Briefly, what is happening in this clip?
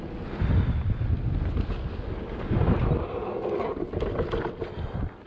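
Wind buffeting the microphone in uneven gusts as a Giant Trance E+ electric mountain bike rolls along a dirt trail, with tyre rumble and frequent sharp rattles and knocks from the bike over bumps and roots.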